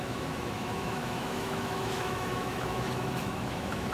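Steady machinery hum with a few faint held tones above it, and a few faint clicks near the middle.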